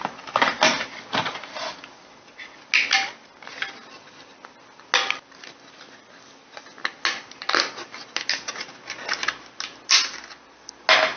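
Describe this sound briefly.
Plastic housing parts of a cordless vacuum cleaner and its battery pack being handled and fitted together.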